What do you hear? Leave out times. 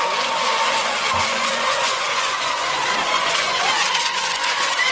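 Several electric RC racing boats running flat out: a steady high motor whine over a hiss, with pitches sliding up and down as the boats pass and turn.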